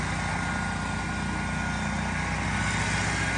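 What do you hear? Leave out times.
Altoz TSX561 stand-on tracked mower running with its blades cutting wet grass: a steady engine drone with a higher whine on top.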